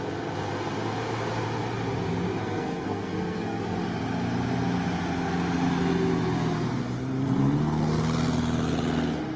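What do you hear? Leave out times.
Off-road 4x4 SUV engine running under load in sand, its revs changing several times.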